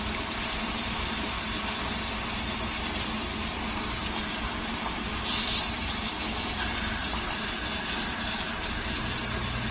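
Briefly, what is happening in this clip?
Bluefish fillets sizzling in hot oil in a cast iron skillet as they are laid in to sear.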